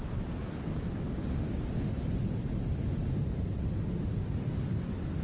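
Wind buffeting the microphone: a steady low rushing noise with no distinct events.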